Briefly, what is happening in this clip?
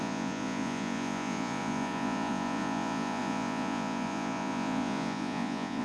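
Go-Ped's reed-valve 63cc two-stroke engine with a Jetpro Race 63 expansion pipe running hard at high revs, its pitch climbing slowly as speed builds.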